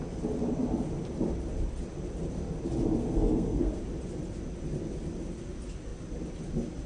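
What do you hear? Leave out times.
Thunder.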